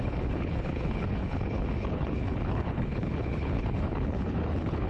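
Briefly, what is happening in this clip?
Wind buffeting the microphone over a motorcycle engine running at steady cruising speed, a continuous rushing noise with no change in pace.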